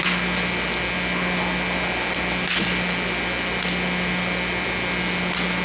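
Steady low electrical hum with a handful of sharp clicks scattered through it, the loudest pair about a third of a second apart just after the start.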